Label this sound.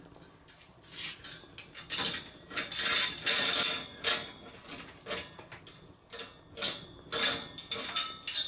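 grill grate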